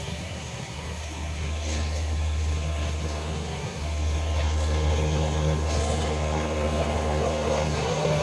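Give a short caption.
Red-and-grey LHB passenger coaches rolling past on the track: a steady low rumble of wheels on rail with a few sharp clicks.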